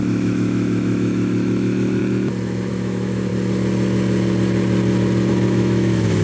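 Vehicle engines running hard under load as a chain of tow vehicles pulls a bogged airboat out of slippery mud. A steady engine note that grows louder over the last few seconds and shifts in pitch near the end.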